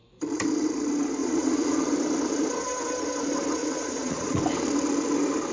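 Small three-phase induction motor fed by a Mitsubishi A700 inverter in sensorless vector torque control, switching on abruptly about half a second in and then running with a steady electric hum and a high whine from the drive. A single knock about four and a half seconds in, as the motor shaft is gripped by hand against the drive's torque.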